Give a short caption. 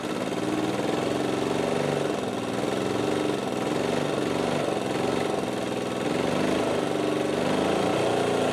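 Portable generator's engine running on wood gas from a homemade gasifier.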